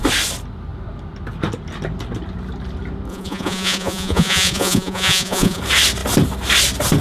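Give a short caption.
Medium-bristle deck brush scrubbing a teak deck.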